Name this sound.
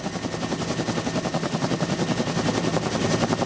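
aircraft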